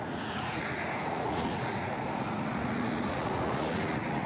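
Road traffic passing on a multi-lane highway: a steady rush of tyres and engines, with a held engine hum for a couple of seconds in the middle.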